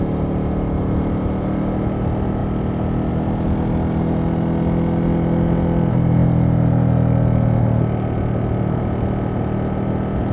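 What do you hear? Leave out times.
Ducati Monster SP's 937 cc Testastretta V-twin heard from the saddle while riding.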